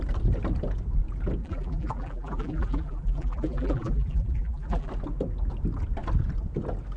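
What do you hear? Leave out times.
Wind buffeting the microphone over water lapping and knocking against a small boat's hull.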